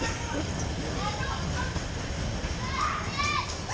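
Dodgem ride: riders and children shouting and calling out over a steady low rumble, with a cluster of high shrieks near the end.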